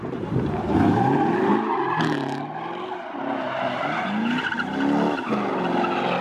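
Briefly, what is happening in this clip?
V8 car engine revving hard, its pitch rising and falling, with tyres squealing and skidding on the asphalt during burnouts or donuts. There are two long stretches of hard revving.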